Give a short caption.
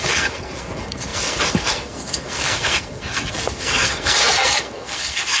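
Hands kneading bread dough on a floured wooden board.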